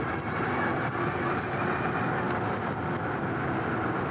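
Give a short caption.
Wind rushing over the microphone and road noise from an electric bike riding along a city street in traffic.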